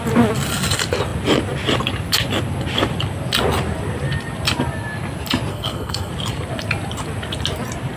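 A person chewing and biting crisp slices of kamias (bilimbi) fruit, close up: faint, irregular crunching with sharp wet mouth clicks every second or so.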